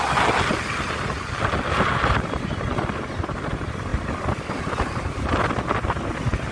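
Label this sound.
wind noise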